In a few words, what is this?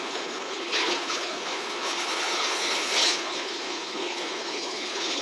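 electric train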